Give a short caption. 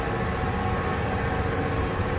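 Steady mechanical drone with several held tones over a low hum: the room noise of a large exhibition hall.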